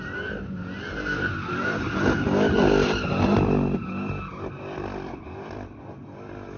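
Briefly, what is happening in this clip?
Car tires squealing in a burnout: a steady screech that sinks slowly in pitch, over the engine revving.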